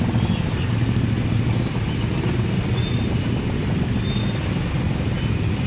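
Vehicle engine running steadily amid road traffic, a continuous low rumble with road noise.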